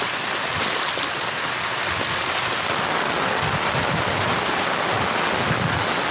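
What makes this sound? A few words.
rain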